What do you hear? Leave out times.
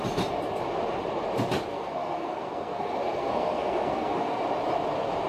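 A PKP TLK passenger train running on the rails: a steady rumble of wheels on track.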